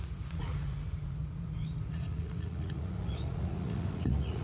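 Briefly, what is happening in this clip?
Light handling and scraping sounds as a metal pipe is worked into damp soil.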